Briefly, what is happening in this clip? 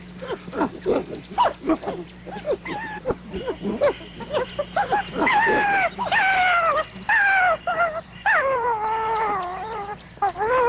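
Chimpanzees calling in a fight over bananas. A quick run of short grunts and barks comes first.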